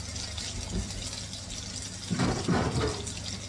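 Chicken strips sizzling in hot oil in a frying pan, a steady crackling hiss. About two and a half seconds in, a short burst of louder thumps cuts through.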